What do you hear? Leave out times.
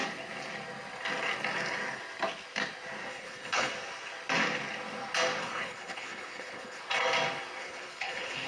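Inline skate wheels rolling on pavement with a steady hiss, broken by about nine sharp clacks and scrapes as the skates hit and land on rails and ledges.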